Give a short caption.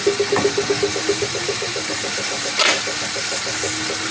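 Boneless chicken breasts sizzling quietly as they sear in olive oil in a stainless skillet.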